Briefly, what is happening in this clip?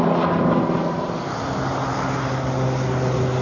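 Aircraft passing overhead one after another.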